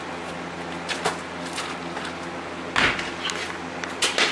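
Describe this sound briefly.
Irregular wooden knocks and clatters as hobby horses on wooden sticks are handled and leaned against a door.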